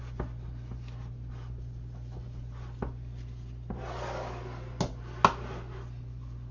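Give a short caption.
Paper towel rubbing around the rims of glass mason jars while they are wiped clean before lidding, with light knocks of the jars on the countertop.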